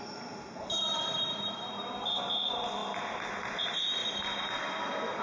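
A high-pitched steady tone sounds for about four seconds, starting about half a second in and swelling louder twice, over steady background chatter in a large hall.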